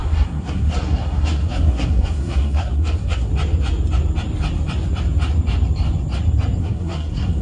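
Sick nursing mother dog panting rapidly and evenly, about four breaths a second, over a steady low hum.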